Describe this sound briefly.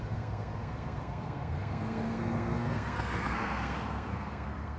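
Road traffic passing close by: pickup trucks towing horse trailers and cars go past one after another, each pass swelling in engine and tyre noise and fading away, over a steady low engine drone. The loudest pass.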